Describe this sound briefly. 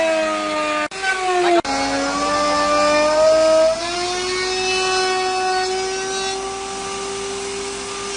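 Electric plunge router running at high speed and cutting a slot through a wooden board, its whine sagging in pitch under load and recovering. There are a few abrupt breaks in the sound.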